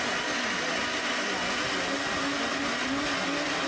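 An electric mixer grinder (mixie) running steadily, blending a curd mixture in its jar. Its motor pitch dips and recovers in the first couple of seconds, then holds steady.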